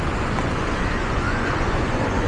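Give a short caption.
City road traffic: a steady low rumble of passing cars.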